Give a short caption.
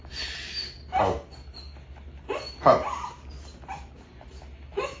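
A puppy yelping and yipping.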